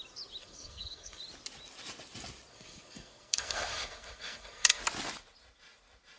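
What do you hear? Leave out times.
Birds chirping.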